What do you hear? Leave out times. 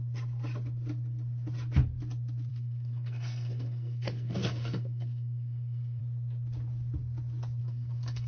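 Plastic shrink wrap being torn and crinkled off a cardboard trading-card box.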